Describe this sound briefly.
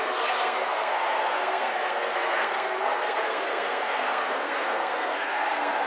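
V8 engines of dirt-track modified race cars running around the oval: a steady, continuous drone of several engines blended together.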